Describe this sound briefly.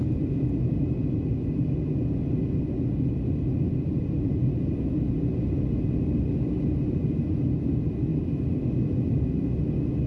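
Jet airliner cabin noise in the air after takeoff: a steady low rush of engine and airflow noise with a faint steady high whine, heard from a window seat inside the cabin.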